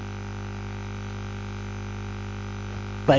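Steady electrical mains hum: a low, constant drone with several fainter higher tones above it. A man's voice says one word near the end.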